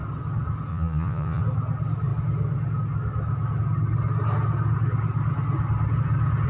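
An engine running steadily, a deep rumble with a steady higher tone above it, growing gradually louder.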